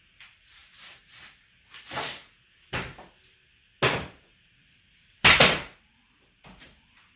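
Irregular knocks and thuds from hardwood flooring being worked into place, about half a dozen spaced unevenly, the loudest a doubled knock about two-thirds of the way through.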